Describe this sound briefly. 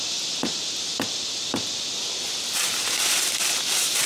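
A wooden stick stake being knocked into the ground.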